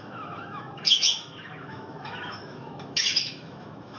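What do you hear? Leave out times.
Small caged parrots, blue masked lovebirds and budgerigars, giving about ten short, shrill chirps and squawks at irregular intervals, over a soft background murmur from the flock.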